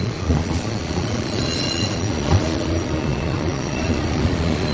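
Subway train running, heard from inside the car: a steady rumble of wheels on rail, with thin high-pitched wheel squeal rising over it for a second or two near the middle.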